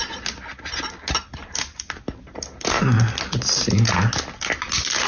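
Hands handling a metal Poké Ball tin, with light clicks and taps at first, then denser clicking and scraping of fingers on the tin near the end.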